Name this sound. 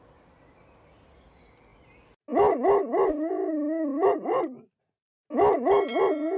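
wolf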